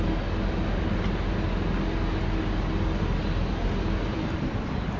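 Jet airliner engines running, most likely the Boeing 737-300's CFM56 turbofans: a steady rushing noise with a low hum that fades out about three and a half seconds in.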